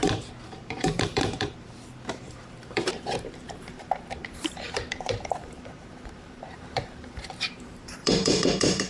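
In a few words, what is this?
mixing bowl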